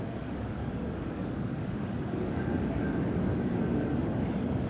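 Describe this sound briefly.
Airbus A330's jet engines at takeoff thrust during the takeoff roll.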